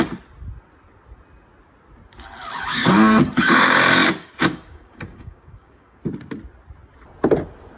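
Cordless drill driving a screw into a wooden floor board: the motor spins up, rising in pitch, for about two seconds midway, after a previous run cuts off just at the start. A few short knocks and clicks follow as the tool is shifted on the boards.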